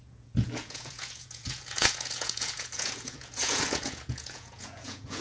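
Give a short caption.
Clear plastic shrink wrap being torn off and crumpled from boxes of trading cards, crinkling continuously with scattered sharp crackles and a few knocks as the boxes are handled. A faint steady hum runs underneath.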